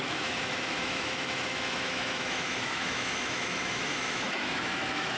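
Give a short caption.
Raymond swing-reach truck's electric drive and hydraulics running with a steady hum while the fork carriage swings round.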